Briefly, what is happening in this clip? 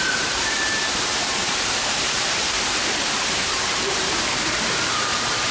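Artificial waterfall running down a rock wall into an indoor pool, a steady even rush of falling water.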